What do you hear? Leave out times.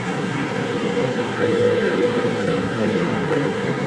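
New Holland T7.270 tractor's six-cylinder diesel engine running steadily under load while pulling a reversible plough.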